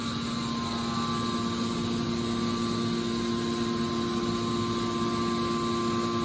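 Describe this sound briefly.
Hydraulic power unit of a scrap-metal baler running: the electric motor and hydraulic pump give a steady hum with a constant whine.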